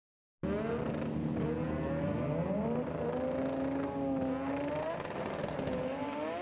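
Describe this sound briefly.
Drag racing car's engine running hard, its pitch rising and falling several times.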